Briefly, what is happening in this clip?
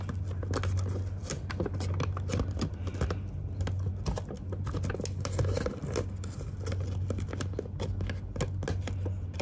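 Gold foil and white paper wrappers of a chocolate bar crinkling and tearing as hands peel and unfold them.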